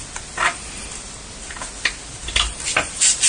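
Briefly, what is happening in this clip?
Fabric rustling and rubbing as hands fold and fit a mitten's lining into its outer fabric, with scattered light ticks and taps.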